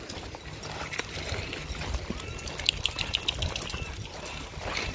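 Steps crunching and clattering over beach pebbles, with a quick run of sharp clicks about three seconds in.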